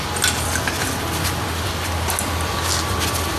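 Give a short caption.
A few faint clicks and taps as a compression gauge and its hose are handled and fitted into the spark plug well of a bare engine, over a steady low hum.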